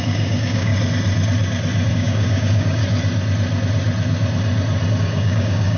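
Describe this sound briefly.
Steady low drone of vehicles under way: a car driving at road speed alongside Union Pacific diesel freight locomotives working up a grade, their engine sound and road noise blended into one continuous rumble.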